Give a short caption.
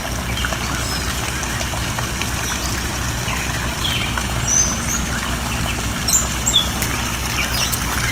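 Birds calling at a pond: many short, high chirps scattered throughout over a steady low background.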